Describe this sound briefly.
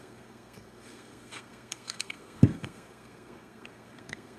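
Light metal clicks and taps from handling a 1911 pistol's frame and parts as the grip panels come off.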